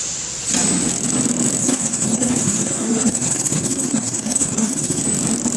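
Corewamp KT-250D flow-wrapping packing machine starting up about a second in and then running steadily: a mechanical rumble with a thin high whine. It is being run from its remote control while its film-cutting position is set.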